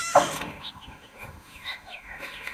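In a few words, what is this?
goat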